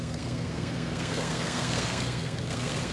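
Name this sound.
waves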